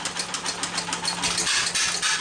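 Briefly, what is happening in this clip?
1913 Stickney 1 3/4 HP hit-and-miss engine running.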